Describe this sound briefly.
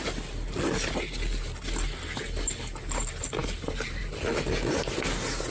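A zipper on a backpack's internal divider being worked in short pulls, with the pack's fabric rustling as it is handled.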